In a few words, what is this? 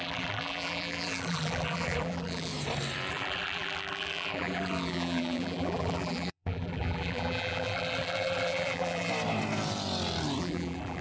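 race car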